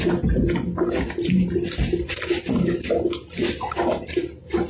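Close-up chewing of a soft fruit jelly lolly: irregular wet mouth smacks and clicks throughout, over a faint steady low hum.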